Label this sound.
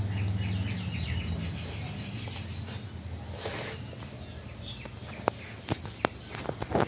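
ambience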